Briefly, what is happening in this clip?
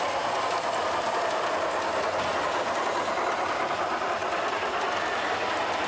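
A model Polar Express steam locomotive and passenger cars running along the layout track: a steady sound of motor and wheels on the rails.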